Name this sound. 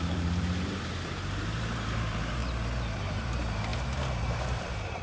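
car engine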